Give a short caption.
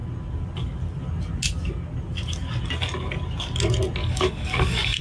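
A steady low hum of the space station's cabin ventilation, with scattered light clicks and rustles of handling close to the microphone.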